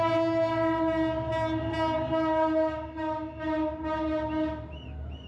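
Diesel passenger locomotive's horn sounding in one long blast of several tones together, cut off near the end, sounded in celebration. The low rumble of the passing train runs under it.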